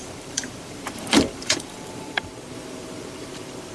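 A few light mechanical clicks and knocks from the 2017 Nissan Murano's console gear shifter being handled, the loudest about one and a half seconds in.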